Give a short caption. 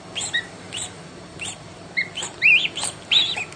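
Newly hatching duckling peeping as it emerges from its shell.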